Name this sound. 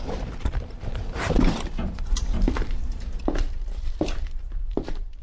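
footsteps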